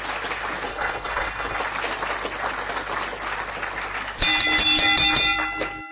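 Applause, a steady crackling patter of clapping. Near the end it gives way to a quick run of bright chime strikes that ring on and fade out.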